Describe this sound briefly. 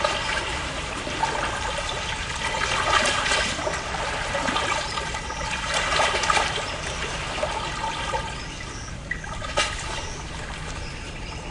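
Small lake waves lapping and trickling against the shore in a steady wash.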